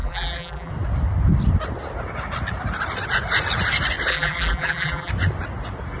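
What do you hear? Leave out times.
Gulls calling as they fly over.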